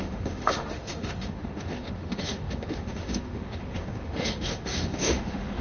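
Eating a roast chicken by hand: the meat pulled apart and chewed off the bone, heard as scattered soft tearing, crackling and mouth clicks.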